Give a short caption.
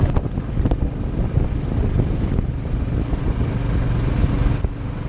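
Cruiser motorcycle engine running steadily at cruising speed, mixed with wind rush on the microphone and road and traffic noise that swells briefly now and then.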